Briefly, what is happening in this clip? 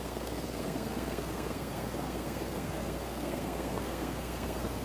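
Sikorsky CH-54 Tarhe twin-turbine flying crane hovering with a sling load: a steady, even rushing noise of rotors and engines over a low hum.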